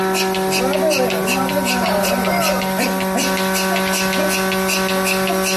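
Mini milking machine running during milking: a steady electric motor hum with a rapid, regular hissing tick about three times a second.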